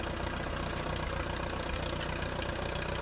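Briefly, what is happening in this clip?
A 1947 Case VAC tractor's four-cylinder overhead-valve engine idling steadily, back running after decades dormant.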